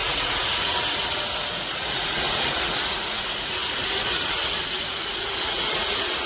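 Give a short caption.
Band sawmill machinery running.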